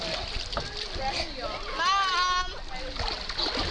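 Water splashing and sloshing around a child swimming in a spring-fed pool, with voices chattering and a high-pitched voice calling out once, about halfway through, rising and then holding its pitch.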